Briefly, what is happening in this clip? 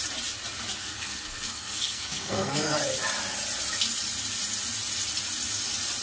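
Bathroom sink tap running steadily with water splashing into the basin.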